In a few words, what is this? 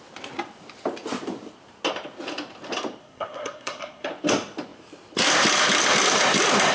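impact wrench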